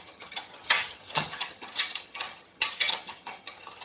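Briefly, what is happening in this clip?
Handling noise from a CMT7E plunge router and its metal base and guide fittings: irregular clicks, taps and light rattles as the parts are turned over and adjusted by hand, in clusters with short pauses between.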